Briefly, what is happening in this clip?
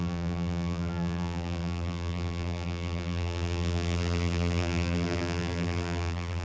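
Road traffic.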